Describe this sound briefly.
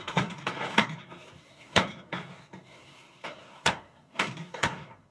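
Dry kindling twigs snapping and clattering against the steel grate and firebox of a Winnerwell Woodlander camp wood stove as they are fed to a small fire.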